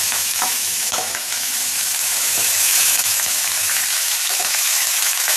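Shallots and green chillies sizzling in hot oil in a nonstick pan, stirred with a wooden spatula. A steady hiss runs throughout, broken now and then by short light clicks.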